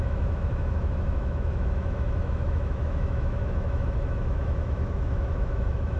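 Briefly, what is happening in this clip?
Volvo semi truck's diesel engine running steadily while driving at an even speed, with tyre and road noise under a constant drone.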